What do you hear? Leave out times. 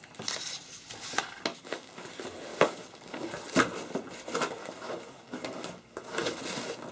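Plastic packaging crinkling and cardboard boxes being handled during unboxing, with irregular rustling and scattered knocks and clicks.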